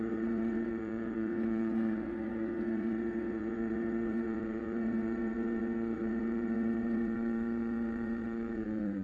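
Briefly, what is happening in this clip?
Electric motor and propeller of a Talon RC plane, heard from the onboard camera, running with a steady whine.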